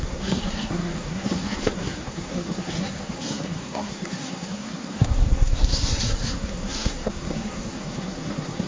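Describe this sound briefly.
Handling noise on a kayak over a steady hiss.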